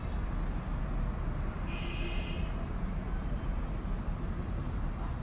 Tianya, Sanya, Hainan, China - Traditional flutes in an urban mangrove pavilion
On a pavilion walkway outside a fragment of mangrove forest in Sanya city, an older couple play a traditional wind instrument to notation taped to a wall. Birds sing in the mangroves, and the occasional fish jumps in the river, while traffic rumbles and beeps past according to the traffic lights.
Recorded on Sony PCM-M10 with built-in microphones.